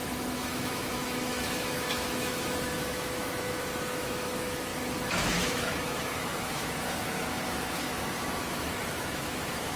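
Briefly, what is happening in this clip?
Fully automatic horizontal hydraulic baler running, a steady machine hum with held tones.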